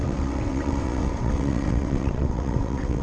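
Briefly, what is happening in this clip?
Suzuki DR-Z400's single-cylinder four-stroke engine running under way as the bike is ridden, its revs rising and falling in steps through the gears.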